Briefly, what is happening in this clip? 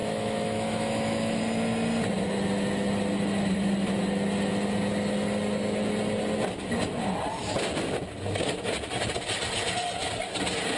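A McLaren GT race car's engine heard from inside the cockpit, holding a steady high note.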